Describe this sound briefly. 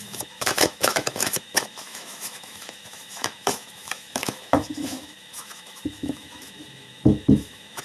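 A deck of oracle cards being shuffled by hand: irregular soft clicks and rustles of cards sliding.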